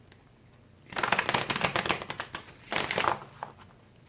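Tarot cards being shuffled by hand: a dense run of rapid card flutter starting about a second in, and a second, shorter burst about three seconds in.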